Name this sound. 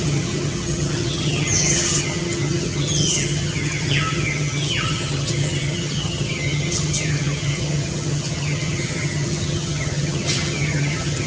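vehicle engine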